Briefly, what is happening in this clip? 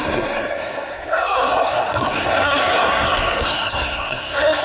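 Indoor futsal game in a reverberant sports hall: players' voices calling out across the court.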